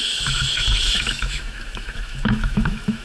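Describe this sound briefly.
Underwater sound of scuba diving.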